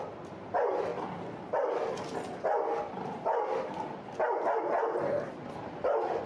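A dog barking repeatedly at a person, about one bark a second.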